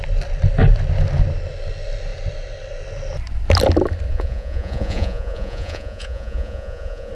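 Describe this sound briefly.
Underwater sound in a canal: a continuous low, muffled rumble with a faint steady hum. Two sharp knocks break it.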